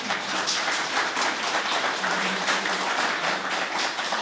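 Audience applauding: many hands clapping in a dense, even spread throughout.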